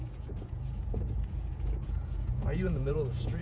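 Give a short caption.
Car cabin noise while driving on snow.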